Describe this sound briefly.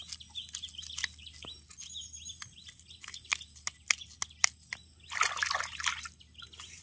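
Birds chirping faintly in a steady stream of short high calls, over a steady low hum.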